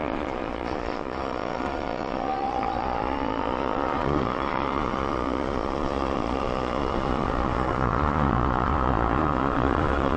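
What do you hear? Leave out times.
Dualtron X Limited electric scooter riding fast on asphalt: steady wind buffeting on the microphone and tyre rumble, with faint high whining tones that come and go.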